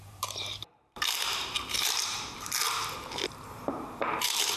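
Close-miked biting and chewing of braised pork leg (humba pata), crackly and loud in repeated bouts, starting after a brief drop to silence about a second in.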